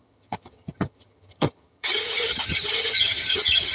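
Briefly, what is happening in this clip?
Short crackling bursts of a stick-welding arc being struck again and again on a steel bar.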